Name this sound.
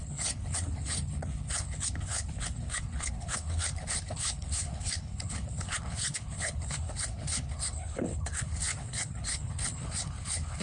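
knife cutting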